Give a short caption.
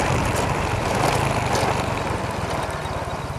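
Motorcycle engine running on the move under a steady rushing road noise.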